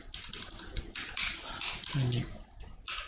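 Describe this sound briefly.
Typing on a computer keyboard.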